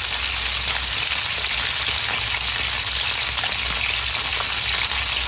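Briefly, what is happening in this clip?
Hot oil sizzling and crackling steadily around whole galunggong (round scad) shallow-frying in a pan.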